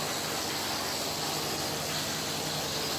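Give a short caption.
Plaster spray gun blowing gypsum plaster onto a wall with a steady hiss of compressed air, over the continuous hum of the plastering machine's motor and compressor.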